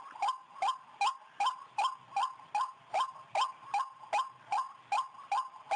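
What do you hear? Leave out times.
White-breasted waterhen giving its 'ruak-ruak' call, played as a bird-trapping lure.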